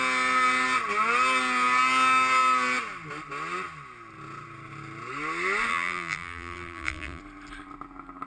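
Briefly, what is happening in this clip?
Snowmobile engine idling.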